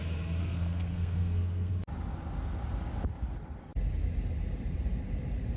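Pickup truck driving, heard from inside the cab: a steady low engine and road drone. It breaks off abruptly about 2, 3 and 4 seconds in where short driving clips are spliced together, and fades out near the end.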